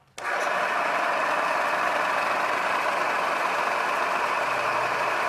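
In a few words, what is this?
milling machine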